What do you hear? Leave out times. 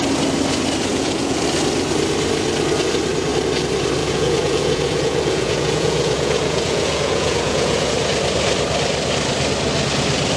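A freight train of covered grain hopper cars rolling past on steel rails.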